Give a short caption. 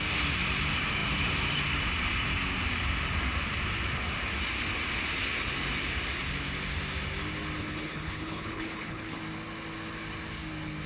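Jet ski engine running on open water.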